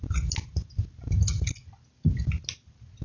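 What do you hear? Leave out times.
Irregular low sloshing and knocking of water against the hull of a small wooden fishing boat, mixed with many short sharp clicks and ticks from fishing line and tackle being handled.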